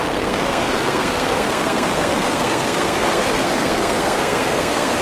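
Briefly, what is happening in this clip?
Helicopter in flight heard from inside the cabin.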